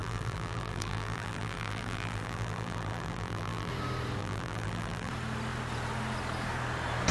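Yamaha motorcycle engine idling steadily at a standstill, heard from the rider's helmet. A brief burst of noise comes near the end.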